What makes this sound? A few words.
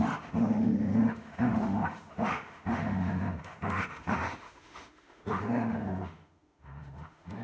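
dog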